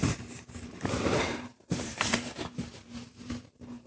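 A sheet of white paper rustling and sliding under the hands as it is folded in half and the crease pressed flat, in irregular short swishes.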